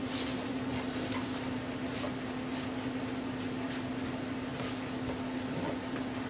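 Steady electrical hum of a kitchen appliance, with faint soft scrapes as chopped turnip greens are swept off a plastic cutting board by hand. A single sharp clatter near the end is the loudest sound.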